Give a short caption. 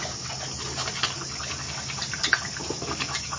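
Piglets rooting and scurrying through dry wood-shaving bedding.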